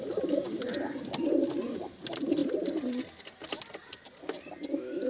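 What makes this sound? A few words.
pigeon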